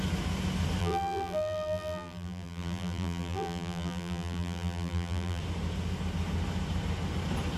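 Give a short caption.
Class 42 Warship diesel-hydraulic locomotive's twin Maybach engines running, heard close up from the cab window as it pulls away.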